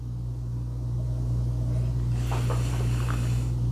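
A taster's breath after a sip of bourbon: one noisy rush of air about two and a half seconds in, over a steady low hum.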